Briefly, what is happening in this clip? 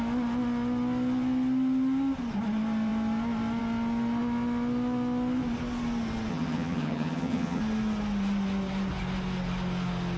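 Ford Fiesta ST150 race car's four-cylinder engine under hard acceleration, heard from inside the cockpit. Its note climbs slowly and drops sharply at several gearchanges.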